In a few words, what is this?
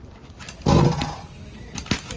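animal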